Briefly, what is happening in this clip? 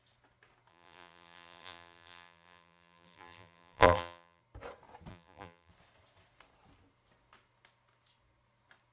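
Handling noise as a power supply is lifted out of its velour bag and cardboard box: soft fabric rustling.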